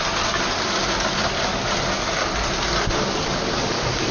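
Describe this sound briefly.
Motorised Lego City passenger train with two linked powered cars running on plastic track.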